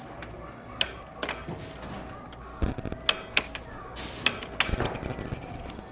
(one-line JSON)
{"title": "Rua Domingos Agostim - Cidade Mãe do Céu, São Paulo - SP, 03306-010, Brasil - AMBIÊNCIA PLAYLAND SHOPPING METRÔ TATUAPÉ", "date": "2019-04-11 17:30:00", "description": "AMBIÊNCIA NO PARQUE DE DIVERSÕES PLAYLAND NO SHOPPING METRÔ TATUAPÉ, COM GRAVADOR TASCAM DR40, REALIZADO NUM AMBIENTE FECHADO, COM NÚMERO REDUZIDO DE PESSOAS, EM MOVIMENTO E COM SONS DE BRINQUEDOS E JOGOS ELETRÔNICOS .", "latitude": "-23.54", "longitude": "-46.58", "altitude": "759", "timezone": "America/Sao_Paulo"}